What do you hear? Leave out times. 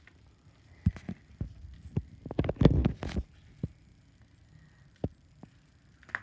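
Irregular knocks and taps of plastic action figures being handled on a tile floor.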